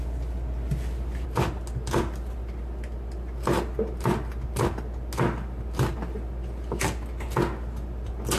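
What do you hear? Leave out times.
A knife slicing Cheongyang green chili peppers into rings on a cutting board.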